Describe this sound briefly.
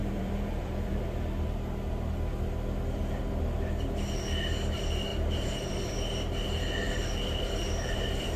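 Charleroi Metro tram running on its rails, heard from inside the cab.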